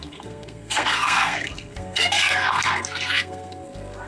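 A spoon stirring a large pot of chunky beef curry that has just had water added, making wet sloshing sounds in two bursts, about a second in and again from about two seconds.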